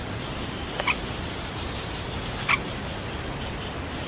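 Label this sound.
bulbul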